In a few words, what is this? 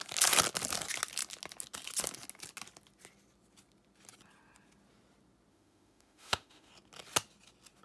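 foil wrapper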